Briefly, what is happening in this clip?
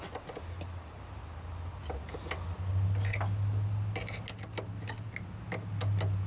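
Metal clicks and taps of a wrench on the brake line fittings at a master cylinder as the lines are straightened and tightened during bleeding.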